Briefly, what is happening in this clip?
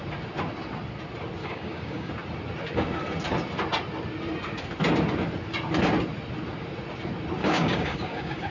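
Pigeons being handled in a wire loft cage.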